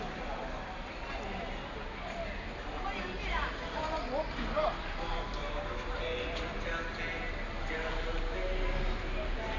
Yuyuan Garden, Shanghai - Tourist area
Shopping street sounds, The crowd, Bicycle brake sound, Walking through the old neighborhoods, Traffic Sound, Binaural recording, Zoom H6+ Soundman OKM II
Shanghai, China